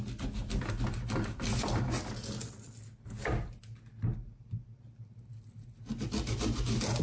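A cloth towel rubbing over wet hands to dry them for about three seconds, then a serrated knife scraping and cutting at a red onion's skin on a chopping board, with a sharp click around three seconds in and a run of quick scraping strokes near the end.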